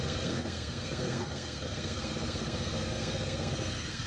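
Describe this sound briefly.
Ducati Desmosedici MotoGP V4 engine warming up with the bike on its paddock stand.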